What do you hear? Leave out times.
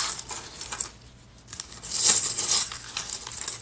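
Small metal jump rings clinking and rattling against each other as hands push and sort loose piles of them, in two spells.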